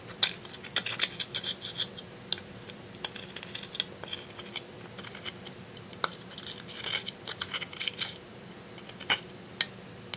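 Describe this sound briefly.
Small metal spatula scraping and chipping pressed powder blush and eyeshadow out of a makeup compact: irregular scratching with sharp little clicks and taps, coming in spells with quieter stretches between.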